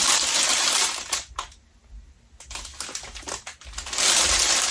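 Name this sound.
plastic bag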